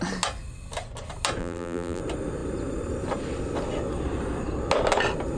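Portable gas camping stove being lit: a few sharp igniter clicks, then the burner catches about one and a half seconds in and runs with a steady low rushing. A brief knock near the end.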